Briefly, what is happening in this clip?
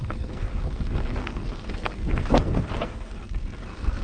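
Mountain bike riding fast down a dirt forest singletrack, tyres rolling over the trail with frequent knocks and rattles from the bike over bumps and roots. Wind rumbles on the microphone throughout.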